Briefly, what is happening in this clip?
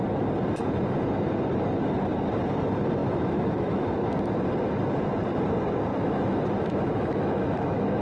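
Steady cabin noise of an Embraer 170 airliner climbing after takeoff: the even hum of its turbofan engines and rushing airflow, with faint steady tones running through it.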